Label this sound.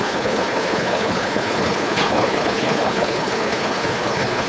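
traffic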